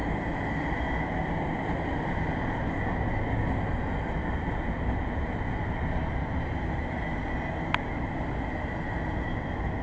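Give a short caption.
Double-stack intermodal freight cars rolling past on the rails: a steady rumble of steel wheels on track.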